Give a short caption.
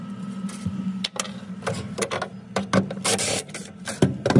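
Irregular scraping, rubbing and clicking from hands working on a refrigerator's evaporator coil, defrost heater and its wiring.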